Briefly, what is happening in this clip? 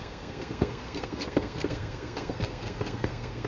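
Retractable pen writing on lined notebook paper: faint, irregular scratching with small light ticks from the pen strokes, over a low room hum.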